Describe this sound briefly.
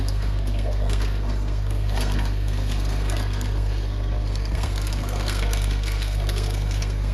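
Steady low electric hum of an aquarium's internal filter pump, with the rush of water and scattered small clicks and splashes over it.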